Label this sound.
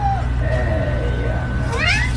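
cat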